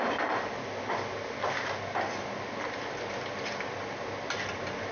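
Wooden spoon stirring cherry tomatoes and mussels in a metal frying pan: two sharp knocks right at the start, then a few lighter clatters of spoon and shells against the pan.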